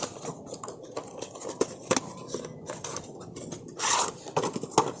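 Cardboard firework box being handled and opened by hand: faint scrapes and clicks, with a louder sliding scrape about four seconds in as the firework tube is pulled out of the box.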